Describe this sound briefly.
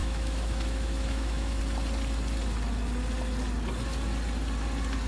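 Excavator engine and hydraulics running steadily under load, driving a SlimDril mixer bucket as it churns wet slurry. A constant machine hum with several steady tones whose pitch shifts now and then.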